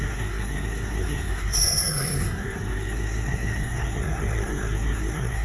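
Off-road vehicle engine idling with a steady low rumble, broken about one and a half seconds in by a brief high, falling squeal.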